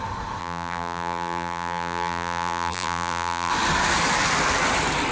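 Racing bicycles passing close by: a swell of tyre and wind hiss that builds and fades in the second half, with a sharp click about two and a half seconds in.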